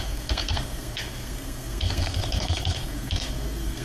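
Typing on a computer keyboard: several short runs of quick key taps with pauses between, as a couple of words are entered.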